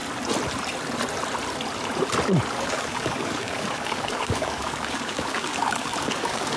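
Small forest stream trickling and running steadily over rocks, with scattered light clicks and a short louder knock about two seconds in.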